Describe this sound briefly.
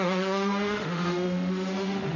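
Citroën Xsara WRC rally cars, each with a turbocharged 2.0-litre four-cylinder engine, driving flat out past the microphone in a series of passes. The engine note climbs and drops in steps as the gears change.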